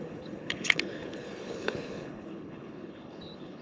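A few light clicks, a cluster about a second in and one faint click near two seconds, over a faint background hiss.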